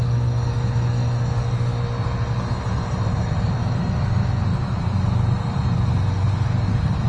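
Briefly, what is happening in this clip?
Lennox 13HPX heat pump outdoor unit running in heating mode.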